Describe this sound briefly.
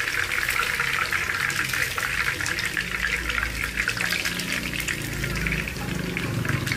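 Hot oil sizzling and crackling around chicken pieces being deep-fried and lifted out in a wire spider strainer. The sizzle slowly dies down.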